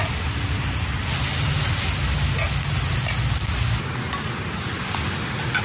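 Chicken frying in a cast-iron skillet over a campfire: a steady sizzle with scattered pops and crackles. A low rumble underneath drops away about three and a half seconds in.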